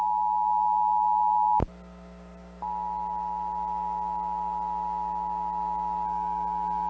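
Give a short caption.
Emergency Alert System broadcast opening.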